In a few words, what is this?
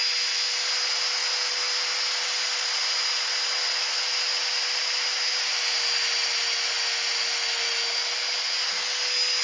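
domino joiner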